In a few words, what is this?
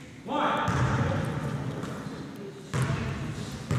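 basketball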